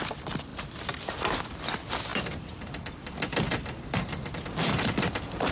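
A quick, irregular run of knocks and clicks, the loudest about a second in and around four and a half seconds in.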